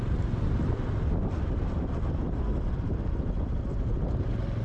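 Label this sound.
motorcycle engine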